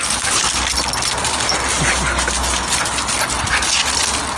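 A dog moving about at close range: scattered clicks and rustles over a low steady hum, with a couple of faint short whines about two seconds in.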